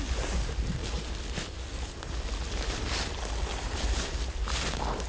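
Footsteps and rustling in forest leaves and undergrowth, in irregular scuffs and crackles over a steady low rumble.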